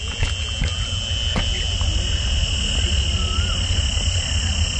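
Insects droning steadily at a high pitch, with two sharp clicks about one and one and a half seconds in.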